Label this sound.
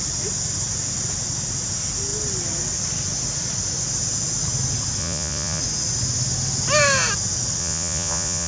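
animal call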